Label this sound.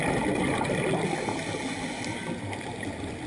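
scuba bubbles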